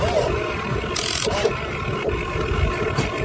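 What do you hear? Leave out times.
Electric motors of a Huina radio-controlled excavator whining as it digs soil and swings its boom.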